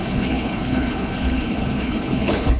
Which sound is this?
Sound effects > Other mechanisms, engines, machines
Hydraulics Moving (shorter)
machine, machinery